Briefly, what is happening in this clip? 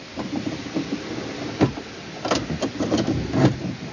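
Irregular clicks, knocks and rattles of a hand working inside a car door's cavity, among the metal and plastic parts of the door lock mechanism.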